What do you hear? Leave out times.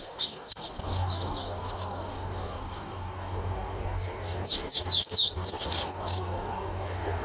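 Male lazuli bunting singing.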